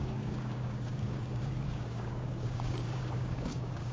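A boat engine idling with a steady low hum, under wind and choppy water.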